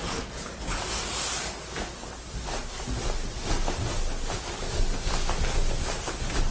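Soft footsteps going down a flight of stairs, with camera-handling rustle and a low rumble underneath.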